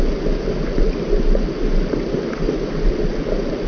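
Steady, muffled water noise, deep and without any bright hiss, with scattered faint ticks.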